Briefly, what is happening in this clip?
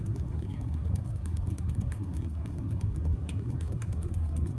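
A cat eating wet food from a bowl: a steady run of quick small wet chewing clicks over a low steady hum.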